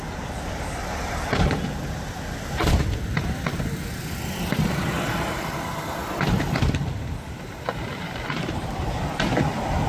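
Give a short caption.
Aerial fireworks display: shells launching and bursting in an irregular run of booms and sharp cracks, often several close together, with crackling between them.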